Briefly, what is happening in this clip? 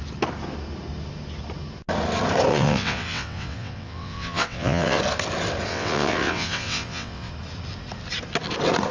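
Skateboard wheels rolling over concrete, with sharp clacks of the board striking the ground during tricks and landings scattered throughout.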